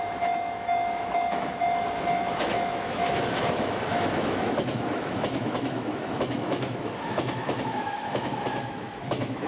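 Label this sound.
crossing bell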